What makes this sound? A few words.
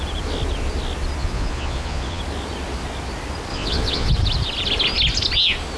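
crow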